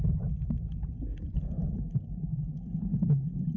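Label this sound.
underwater noise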